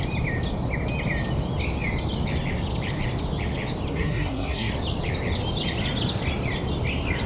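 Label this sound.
birds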